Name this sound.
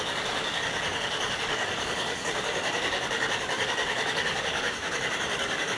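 background noise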